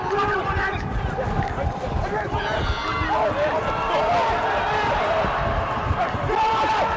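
Indistinct shouting from players and spectators around a rugby pitch during a break in open play, over a low rumble.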